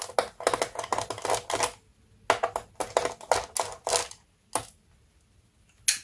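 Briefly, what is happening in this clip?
Irregular clicks, taps and short scrapes of a hand tool and fingers working at a laptop's plastic bottom case, with brief pauses between them.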